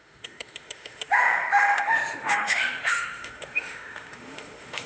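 Yorkshire terrier yapping in a quick run of short, high-pitched barks about one and a half seconds in, among a string of sharp clicks and taps.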